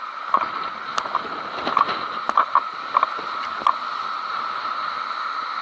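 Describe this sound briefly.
Muffled wind and surf heard through a sealed waterproof camera housing, with a steady tone-like resonance and about a dozen sharp, irregular taps on the case.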